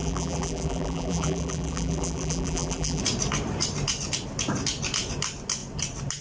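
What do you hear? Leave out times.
A plastic stick scraping pressed highlighter powder out of a makeup compact's pan.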